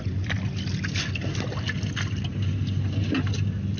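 Shallow, muddy pond water splashing and sloshing in short, irregular splashes as hands grope through it feeling for crabs, the loudest splashes at the start and about three seconds in. A steady low hum runs underneath.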